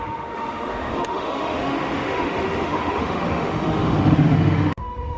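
Dresden low-floor tram approaching and passing close by: a steady whine over the rumble of wheels on the rails, growing louder as it comes near. The sound cuts off suddenly about four and a half seconds in, and a fainter falling whine follows.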